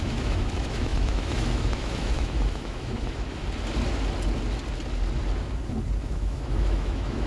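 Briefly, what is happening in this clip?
Heavy rain pounding on a car's windshield and roof, heard from inside the cabin as a dense, steady hiss over a continuous low rumble.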